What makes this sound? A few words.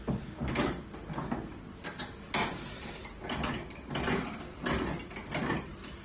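hand plane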